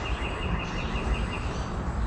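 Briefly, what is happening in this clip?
Outdoor background noise with a steady low hum and birds chirping.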